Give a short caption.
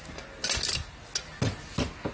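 Irregular clicks and knocks of a folding child seat's metal bracket and fittings being handled and fitted onto an electric scooter.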